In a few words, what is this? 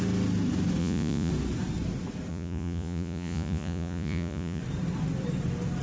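vehicle engine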